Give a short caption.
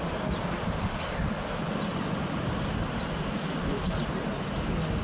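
Indistinct voices talking over steady outdoor background noise, with a brief dropout in the sound just after it begins.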